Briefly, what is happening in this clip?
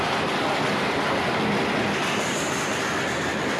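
Modified racing motorcycle engines running loud and steady at close range, a dense exhaust drone with no let-up.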